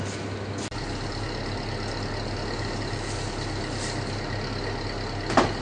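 A motor vehicle engine running with a steady low hum, with one short rising squeak near the end.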